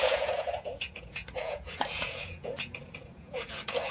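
A Bop It Extreme 2 toy's small speaker playing its beat and voice calls, slow, crackling and distorted from nearly flat batteries, with a few sharp clicks.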